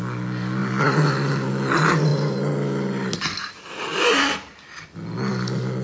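Domestic cat growling, a long low steady growl. A little past halfway it breaks off for a short higher yowl, then the growl resumes.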